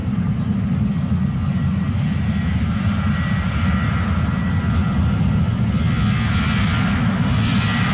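Boeing 737-800's CFM56-7B turbofan engines at takeoff thrust during the takeoff roll: a steady deep rumble with a thin fan whine, growing louder, and a harsher high roar building from about two thirds of the way in as the jet rolls closer.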